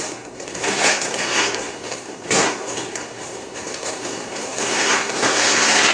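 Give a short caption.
Plastic packaging bags crinkling and rustling, with cardboard box and hand-handling noises, as parts are lifted out and unwrapped. It comes in irregular spells.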